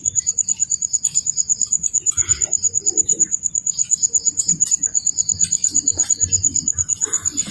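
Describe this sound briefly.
A cricket chirping steadily: one high, even trill of fast, regular pulses that does not let up.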